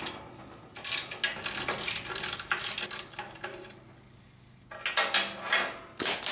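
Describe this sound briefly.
Hand wrench turning bolts on a steel mower bracket: several bursts of rapid metallic clicking with quieter pauses between them.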